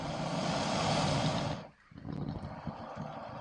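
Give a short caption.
Crocodile growling: two long, rough calls.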